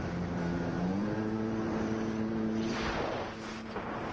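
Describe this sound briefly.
Jet ski engine running under way.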